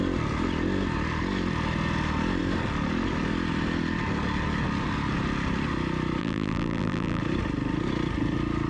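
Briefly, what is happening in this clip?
Honda CRF250R's single-cylinder four-stroke dirt bike engine under way, heard from the rider, with the revs rising and falling as the throttle is worked.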